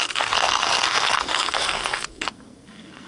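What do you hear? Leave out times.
A few sharp metal clicks as the crank handle is fitted onto a stainless-steel hand coffee grinder.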